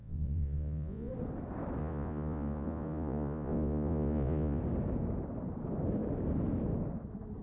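Wind buffeting the microphone: a loud, rushing rumble that comes in gusts, easing briefly just after the start and again near the end.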